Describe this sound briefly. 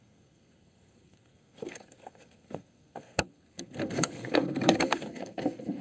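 Steel digging rod scraping and clinking against wet rock.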